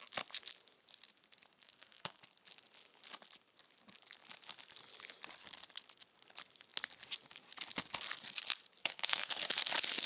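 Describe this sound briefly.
Plastic shrink-wrap being torn and peeled off a Blu-ray case, crackling and crinkling in fits and starts.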